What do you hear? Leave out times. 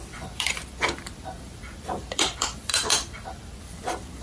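Small metal parts of a silver pocket-watch case handled in the fingers: a few rubbing scrapes.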